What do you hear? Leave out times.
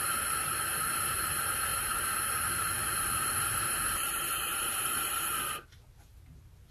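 Jeweller's gas torch running with a steady hiss while it heats a silver ring to solder silver granules.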